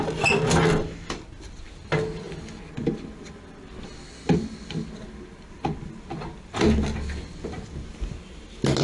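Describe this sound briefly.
Handling noise from gloved hands working among a gas water heater's control valve, flex lines and piping.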